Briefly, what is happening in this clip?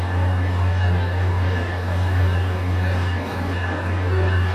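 Amtrak passenger train of private railcars rolling slowly along a station platform.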